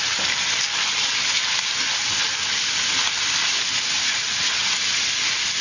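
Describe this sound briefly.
Garlic scapes, wood ear mushrooms and sliced pork sizzling in hot oil in a wok as they are stir-fried with a spatula: a steady high hiss.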